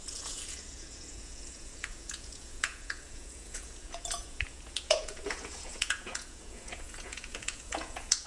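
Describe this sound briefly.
Mustard seeds popping and crackling in hot oil with a sizzle.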